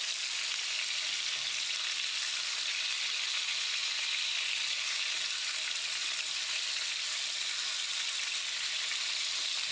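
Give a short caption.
Floured salt-cod pieces shallow-frying in extra-virgin olive oil, a steady sizzle with no let-up.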